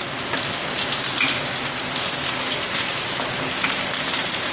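Hot mustard oil sizzling in a frying pan around freshly fried paneer cubes: a steady crackling hiss with scattered small pops.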